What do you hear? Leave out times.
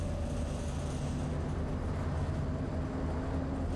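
Scania N230UD Enviro400 double-decker bus heard from inside the passenger saloon: its diesel engine and driveline run steadily under way, with a whine that rises and falls as the bus speeds up and eases off.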